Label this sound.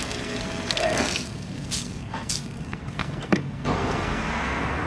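water spray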